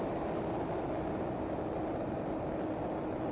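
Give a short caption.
Multirotor drone's motors and propellers running steadily, a loud even buzz with a held hum, picked up by the camera on board the aircraft.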